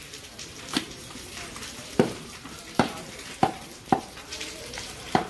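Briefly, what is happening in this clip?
Butcher's knife tapping and scraping on a round wooden chopping block while trimming fat and membrane from beef: about a dozen sharp knocks at uneven intervals.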